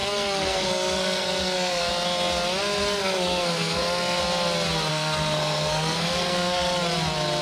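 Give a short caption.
Chainsaw cutting into wood, its engine pitch rising and falling constantly as the chain bites and eases off.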